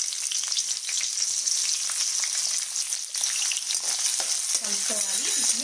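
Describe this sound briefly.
Chopped onions frying in hot tempering oil in a kadai.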